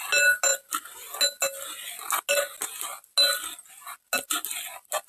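Perforated metal ladle clinking against a large metal uruli as sago is stirred in boiling water to keep it from sticking: a quick, irregular run of short ringing metal clinks that stops near the end.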